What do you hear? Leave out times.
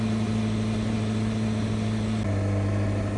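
Handheld canned air horn sounded in four bursts of two to four quick blasts. Underneath, a 2003 Kawasaki ZX-6R's inline-four engine runs at low speed, its pitch stepping up and down.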